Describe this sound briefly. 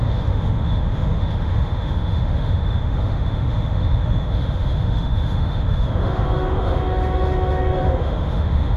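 A steady, pulsing high insect chorus over a low continuous rumble from a passing freight train.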